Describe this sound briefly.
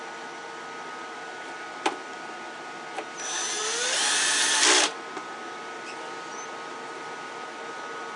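CB linear amplifier's cooling fan running with a steady hum, with a few light clicks.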